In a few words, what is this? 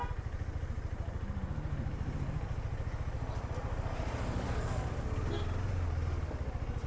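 motorcycle engine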